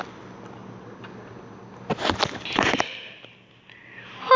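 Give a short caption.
Irregular clicks, taps and rustling from objects being handled close to the microphone.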